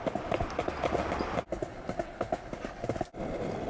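Fast rolling noise with a quick, irregular run of clicks and clatter over pavement, made while a harnessed Siberian husky pulls its rider along at speed.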